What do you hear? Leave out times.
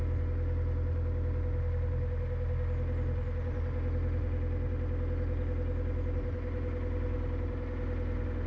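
Narrowboat's diesel engine running steadily at low revs.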